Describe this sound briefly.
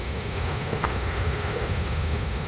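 Steady high-pitched drone of insects in summer, over a low outdoor rumble.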